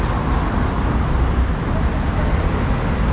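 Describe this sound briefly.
Street traffic: a steady rumble of passing road vehicles.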